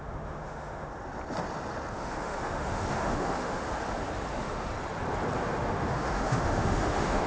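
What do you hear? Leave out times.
Ocean waves washing on a shore.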